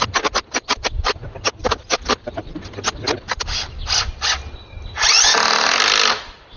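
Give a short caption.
Cordless drill driving 2.5-inch #10 self-tapping screws into pressure-treated pine decking boards: a long run of rapid clicking.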